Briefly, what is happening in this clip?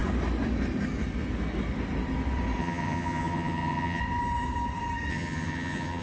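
Freight cars of a long mixed manifest train rolling past at speed: a steady rumble and clatter of steel wheels on rail.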